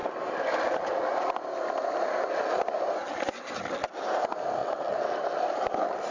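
Skateboard wheels rolling steadily over concrete, with a couple of sharp clicks near the middle where the rolling briefly dips.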